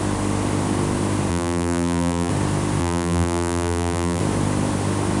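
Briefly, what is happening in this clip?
Steady low electrical hum with tape hiss from an old video recording, unchanging and with no other sound.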